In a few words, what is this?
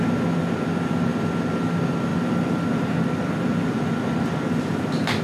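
room hum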